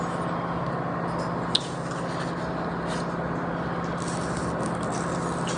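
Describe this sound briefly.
Steady workbench room tone.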